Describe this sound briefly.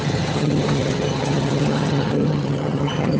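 Electric street tram running along its rails close by, a steady hum over general city street noise.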